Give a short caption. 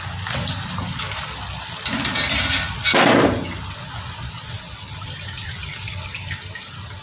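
Steel wire-mesh skimmer scraping and clinking against an iron kadai as crisp fried papdis are scooped out of hot oil and rattle in it, over a faint sizzle of the oil. Irregular clinks and scrapes.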